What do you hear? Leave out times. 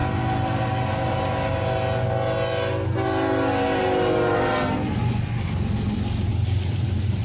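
Freight train led by GE ES44AH and ES40DC diesel locomotives: the lead locomotive's air horn sounds in long blasts.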